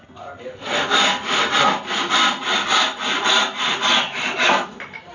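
Hand saw cutting across a wooden frame rail in quick back-and-forth strokes, about three a second. It starts about half a second in and stops shortly before the end.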